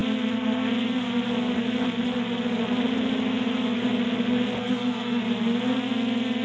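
Multirotor drone's propellers buzzing steadily while it hovers, with a strong hum. The pitch dips slightly and comes back up about six seconds in as the motors adjust.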